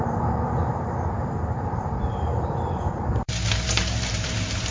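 A faint, steady outdoor background for about three and a half seconds, then an abrupt cut to strips of bacon sizzling and crackling on a stovetop griddle.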